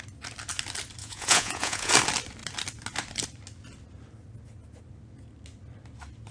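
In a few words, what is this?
card pack wrapper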